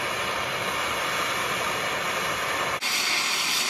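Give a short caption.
A handheld gas torch's flame burns with a steady hiss, heating a rusted, seized bolt to loosen it until it is almost cherry red.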